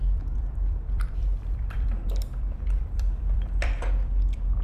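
Chewing a mouthful of shredded chicken salad, with scattered short wet mouth clicks and smacks over a steady low hum.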